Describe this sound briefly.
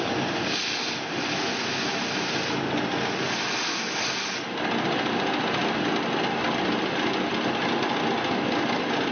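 Converted Harbor Freight mill drill cutting hot-rolled steel with a 3/8" two-flute end mill at 850 RPM, a steady grinding cutting noise from the spindle and tool in the work. Compressed air from a hand blow gun hisses in several bursts over it, clearing chips from the cut.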